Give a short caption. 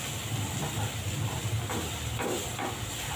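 Spiced potato filling frying gently in a nonstick pan with a steady hiss.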